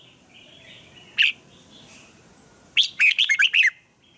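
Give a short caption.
Red-whiskered bulbul singing.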